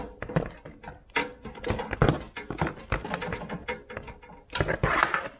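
Plastic power strip and smart plug being handled as the plug is pushed into an outlet on the strip: irregular clicks and knocks with cords rustling. A louder scraping rustle comes about four and a half seconds in.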